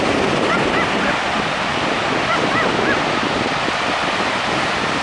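Ocean surf breaking and washing up the beach in a steady rush, with wind buffeting the microphone. A few faint short calls sound about half a second in and again around two and a half seconds in.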